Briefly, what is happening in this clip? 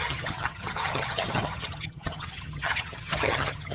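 Irregular splashing and sloshing of shallow muddy water as people wade and grope for fish by hand.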